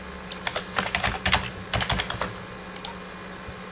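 Computer keyboard typing: a quick run of keystrokes in the first half, then a couple of stray keys about three seconds in.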